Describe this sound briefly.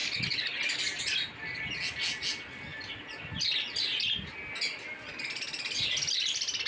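A cage full of budgerigars chirping and chattering, many birds calling over one another without a break.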